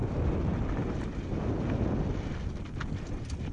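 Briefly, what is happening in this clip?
Wind buffeting the microphone of a mountain bike's camera as it descends a loose rocky gravel trail, over the steady rumble of tyres rolling on stones.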